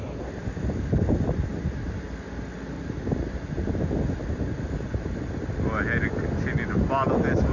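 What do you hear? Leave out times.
Outdoor street noise: wind on the microphone, an uneven rumble, mixed with passing traffic.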